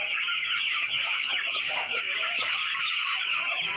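A large flock of twelve-day-old broiler chicks cheeping all at once: a dense, steady chorus of many overlapping high peeps.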